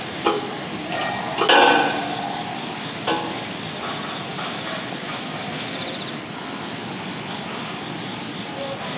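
Insects chirring steadily in a high, evenly pulsing band. A single sharp knock about one and a half seconds in is the loudest sound, with two fainter knocks shortly before and after it.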